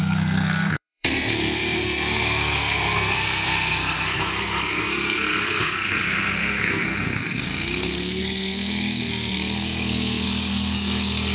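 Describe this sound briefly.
Riding lawn mower engines running hard while churning through mud.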